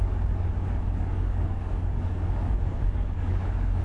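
Interior cabin noise of a 2003 SsangYong New Korando cruising at 80 km/h: a steady, deep drone.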